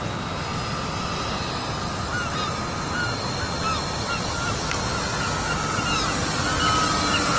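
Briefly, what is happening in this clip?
Distant motors of a four-engined RC model flying boat, a scale Short S.26, passing by.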